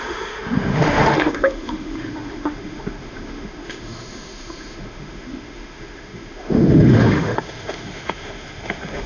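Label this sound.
scuba regulator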